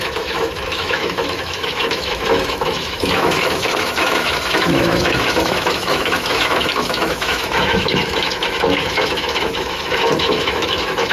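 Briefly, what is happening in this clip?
Boneless chicken deep-frying in a tabletop auto-lift fryer, hot oil bubbling and crackling steadily under the closed lid with the basket submerged, steam venting through the lid gaps.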